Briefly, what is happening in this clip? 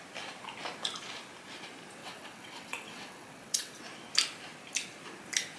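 Crisp bite and chewing of a piece of wax apple close to the microphone.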